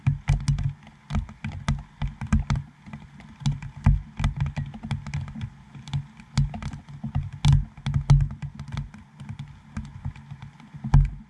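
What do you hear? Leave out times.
Raindrops striking a GoPro dome port on a GoPro Hero7 and picked up through the camera body.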